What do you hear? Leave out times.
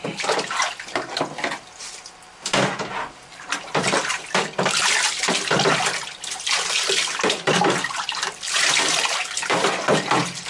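Water splashing and sloshing in a utility sink as a wet Westie puppy is washed by hand, in irregular bursts.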